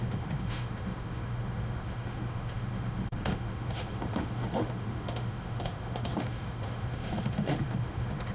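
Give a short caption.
Acer C7 Chromebook keyboard being typed on as a password is entered: a scatter of irregular key clicks, with a few louder keystrokes. A steady low hum runs underneath.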